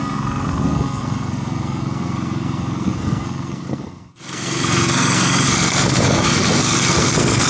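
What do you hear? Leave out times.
The 12 HP diesel engine of a turtle-type hand tractor running steadily as it drags its cage-wheel puddler through deep rice-paddy mud.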